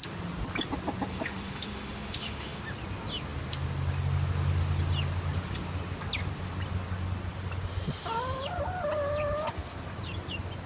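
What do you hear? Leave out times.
Yellow golden pheasants clucking in their pen.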